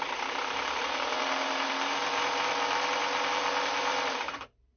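Drill motor of a DIY magnetic stirrer running steadily, spinning a wood screw as the stir bar in a tub of liquid. The motor stops about four and a half seconds in.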